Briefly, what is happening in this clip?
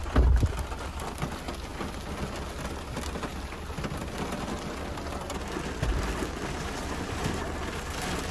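Heavy rain drumming on a car's roof and windscreen, heard from inside the cabin.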